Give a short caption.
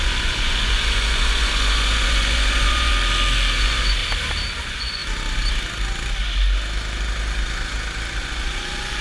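Go-kart engine, heard from on board, its revs climbing along the straights and dropping back into the corners, over and over.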